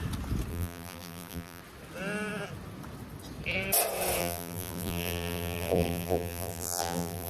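Zwartbles sheep bleating, several short calls from the flock gathered at a feed trough. A sharp knock about three and a half seconds in is the loudest moment.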